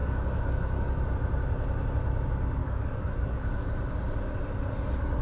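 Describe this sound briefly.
Volvo semi-truck driving on the road: a steady low diesel engine drone with road noise.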